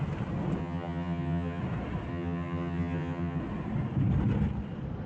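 Road and engine noise heard inside the cabin of a car driving at speed on a highway, a steady low rumble that swells louder for about half a second around three and a half seconds in.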